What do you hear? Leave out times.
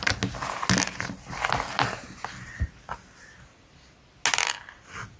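Hands squeezing, crumbling and pressing kinetic sand: soft crunching and crackling.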